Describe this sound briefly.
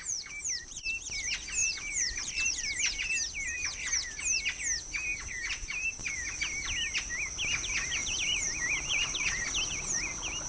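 A dense chorus of birds chirping and calling.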